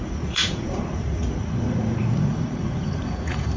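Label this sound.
chopsticks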